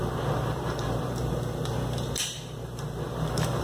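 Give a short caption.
Steady low mechanical hum with faint clicks and rustles of vinyl being handled and picked at with a weeding hook.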